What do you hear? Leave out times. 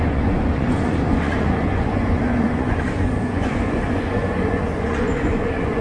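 Paris Metro Line 12 train leaving the station platform: a steady rumble of wheels and running gear.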